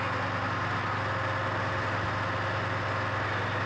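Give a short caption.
Okuma Robusturn LFS15-2SP CNC lathe running with its spindle and chuck spinning: a loud, steady machine hum and whir.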